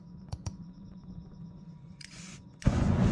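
A few sharp clicks, a short spray hiss, then a loud whoosh as a burst of aerosol spray paint is set alight into a flame, lasting about a second near the end.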